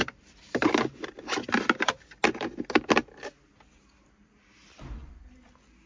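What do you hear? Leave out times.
A hand handling the plastic interior trim of a 2024 Honda Civic, an opened storage compartment: a run of clicks, knocks and rattles.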